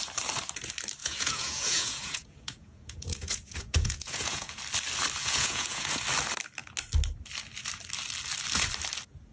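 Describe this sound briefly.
Plastic packaging handled by hand.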